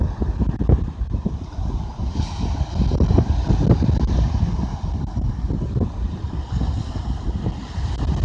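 Wind buffeting a phone microphone in gusts, over the wash of choppy surf breaking on a sandy shore.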